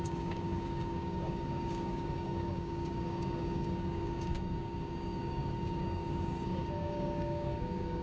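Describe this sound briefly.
Airbus A319 cabin noise while taxiing: a steady low rumble of engines and air systems with a thin, steady whine.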